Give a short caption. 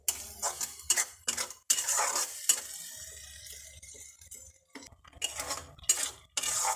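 A metal spatula stirring and scraping thick tomato masala in a metal kadhai, in quick strokes with short pauses between bursts.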